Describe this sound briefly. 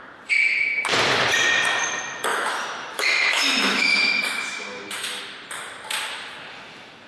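Table tennis rallies: the ball clicking off rubber paddles and bouncing on the table in quick exchanges, with three rallies separated by short pauses.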